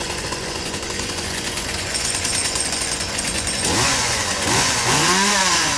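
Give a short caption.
Petrol chainsaws running steadily at idle and revved up and down in short bursts several times.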